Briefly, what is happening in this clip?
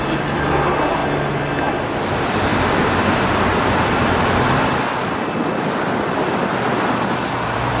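City street traffic: a steady wash of passing cars.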